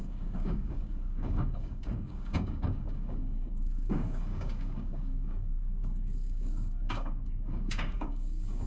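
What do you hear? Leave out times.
Boat engine running steadily under wind and water noise, with occasional knocks and short bursts of hiss.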